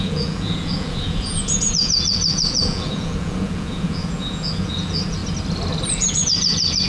Genappe, Belgique - Rural landscape
Sound of a rural landcape from a quiet road on a sunday afternoon.